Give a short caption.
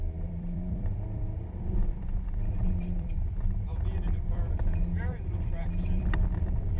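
Naturally aspirated Subaru boxer engine heard from inside the cabin, revving up and down repeatedly as the car is driven hard through a snow autocross course, with a steady low rumble underneath.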